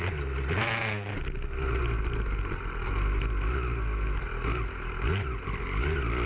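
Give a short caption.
Motocross dirt bike engine ridden hard on a dirt track, its revs climbing and dropping again and again as the throttle is opened and closed through gear changes, with a few brief knocks or gusts along the way.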